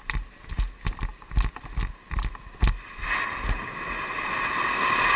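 Irregular knocks and thumps on the microphone, then from about three seconds in a car drifting through a bend, its tyres squealing and growing steadily louder as it nears.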